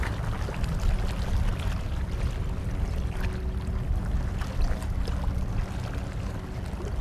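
Harbour water lapping against a seawall: an uneven low wash broken by many small splashes and gurgles.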